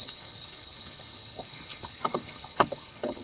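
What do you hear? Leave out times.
Steady high-pitched drone of an insect chorus, with scattered faint clicks from handling fishing tackle.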